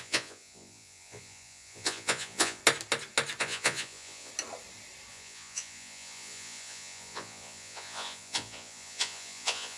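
A spoon stirring dhokla batter in a glass bowl, clinking quickly against the glass in two short runs, then a few single clinks as the batter is scraped and poured out.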